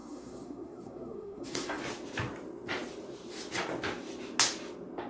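Pages of a book being leafed through: a series of soft paper rustles and flicks, with one sharper flick about four and a half seconds in, over a faint steady hum.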